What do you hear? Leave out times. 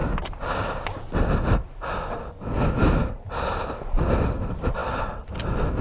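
Tie-down straps being worked and tightened.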